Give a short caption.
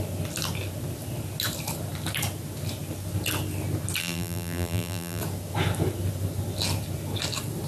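Close-up chewing of rice and chicken curry, with many irregular wet mouth clicks and smacks.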